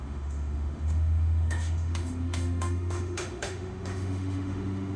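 Metal spoon clinking and scraping against a stainless steel mixing bowl as diced beets are spooned into a metal ring mold, a quick run of clicks in the middle. A low steady hum runs underneath and gets louder about a second in.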